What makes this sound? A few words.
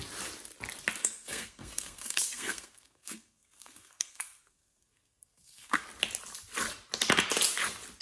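slime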